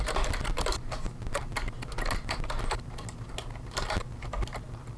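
Typing on a computer keyboard: a quick, irregular run of key clicks that thins out near the end.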